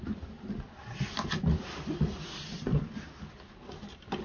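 Packing paper rustling as it is stuffed into a cardboard box, with irregular dull knocks of handling.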